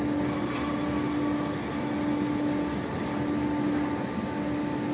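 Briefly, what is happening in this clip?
Sawmill line of circular-saw machines and chain conveyors running, a steady machine hum and rumble.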